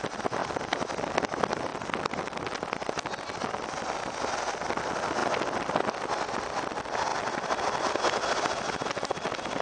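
Road and wind noise from a car moving at highway speed, with a steady rough crackle of wind hitting the microphone.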